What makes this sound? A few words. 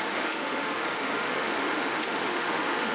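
forging hammer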